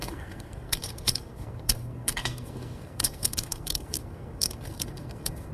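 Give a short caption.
Poker chips being handled at the table, giving scattered, irregular sharp clicks and clacks over a low steady hum.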